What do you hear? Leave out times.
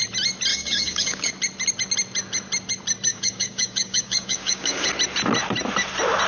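An animal calling.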